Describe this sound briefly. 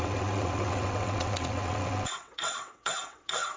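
Metal lathe turning a steel rod, running steadily with a low hum.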